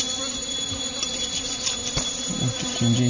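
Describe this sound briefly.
Steady high-pitched drone of forest insects, with scattered sharp clicks and taps as a knife cuts through meat and bone on banana leaves.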